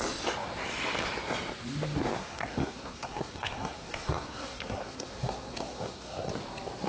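Close-miked eating sounds of a man chewing boiled native chicken torn off the bone: irregular wet smacks and clicks of lips and teeth. A short breathy rush of air comes right at the start.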